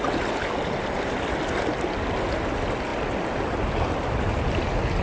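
River current rushing steadily over a shallow, riffled run.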